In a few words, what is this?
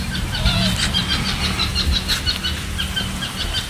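bird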